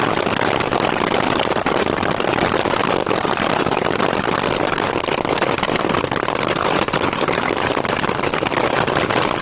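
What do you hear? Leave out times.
Heavy hail and rain falling on the tarp and the ground: a loud, steady, dense patter of countless small impacts.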